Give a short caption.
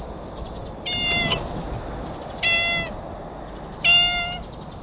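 A stray domestic cat meowing over and over while being petted.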